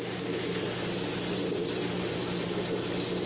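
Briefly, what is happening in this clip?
Reef aquarium pumps running with a steady hum, and water circulating through the tank.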